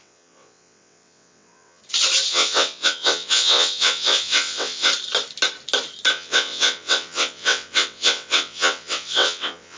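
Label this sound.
spatula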